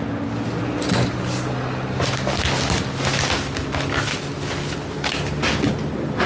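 Scattered knocks, clicks and rustles of someone moving about and handling things in a small room, over a faint low steady hum. The sharpest knocks come about half a second in and at the very end.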